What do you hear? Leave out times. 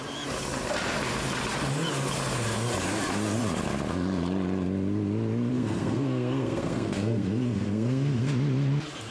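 Ford Fiesta rally car at full stage speed, its engine revving hard and climbing through the gears. The pitch rises and drops again and again with each shift and lift, over several separate passes.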